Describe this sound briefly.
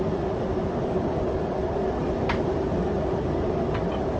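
Steady drone of running engine-room machinery.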